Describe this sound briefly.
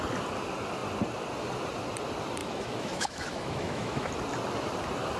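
Steady rush of flowing river water, with a few brief light knocks.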